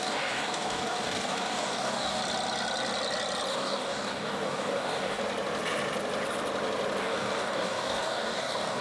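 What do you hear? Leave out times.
Bizon Super Z056 combine harvester's diesel engine running steadily as the machine drives along the road.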